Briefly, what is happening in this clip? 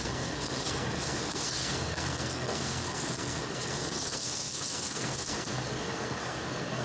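Plastic shoe wrapping rustling and crinkling as a shoe is lifted out of a cardboard shoebox.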